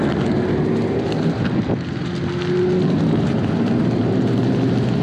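Motor vehicle engine running steadily, with wind noise on the microphone.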